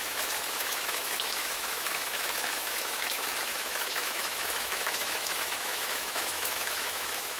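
A steady hiss with small scattered crackles, like rain falling on a surface, fading away at the very end.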